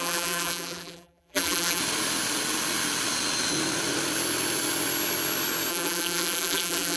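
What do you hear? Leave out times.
Electric drill boring into a wooden board with a Forstner bit: a steady motor whine over the bit cutting wood, its pitch stepping up and down a few times.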